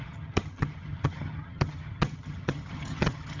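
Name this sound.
fireworks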